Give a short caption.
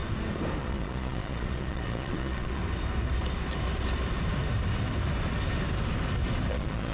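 Steady low rumble of city street traffic.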